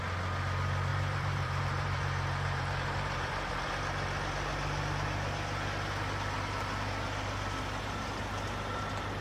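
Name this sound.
truck engine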